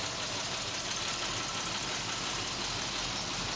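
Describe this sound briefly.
Jaguar XK150 twin-cam straight-six engine idling steadily, with a little tappet noise that is not enough to need a valve adjustment.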